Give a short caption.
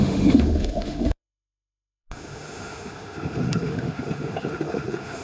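Scuba diver's exhaust bubbles gurgling and crackling underwater, in several short clips separated by brief silences.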